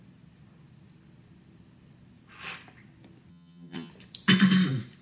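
Mostly quiet, then a man's audible breath in, a small mouth click, and a brief sung note of about half a second near the end, sung unaccompanied.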